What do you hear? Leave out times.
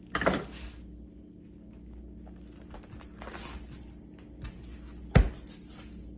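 Plastic cling wrap over a foam tray of raw chicken breasts being slit with a knife and pulled back, crinkling and tearing in short bursts.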